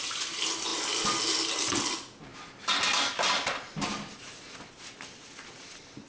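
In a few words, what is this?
faucet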